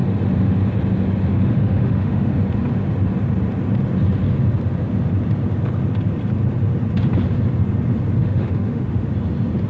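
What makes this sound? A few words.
car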